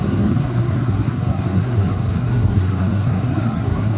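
Steady low background rumble with no words, and a brief low hummed sound about a quarter second in.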